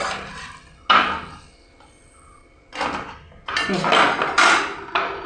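Steel slotted spoon clinking and scraping against a frying pan and steel plate as a fried cake is lifted out of the oil: a few separate knocks, then a quick run of clatters near the end.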